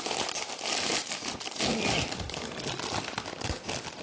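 A plastic crisp packet being pulled open by hand, crinkling and crackling as the sealed top tears apart.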